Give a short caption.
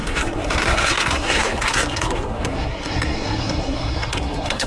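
Steady road and engine rumble inside a moving car's cabin.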